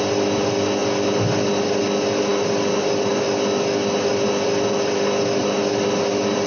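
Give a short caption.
Electrolux TimeSaver washing machine running with a steady motor hum.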